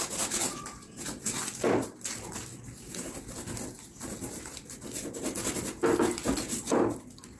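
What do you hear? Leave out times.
A kitchen knife sawing through an aluminium-foil-wrapped roll of set date-and-biscuit mix on a plastic chopping board.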